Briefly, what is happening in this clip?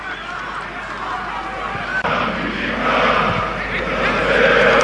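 Football stadium crowd.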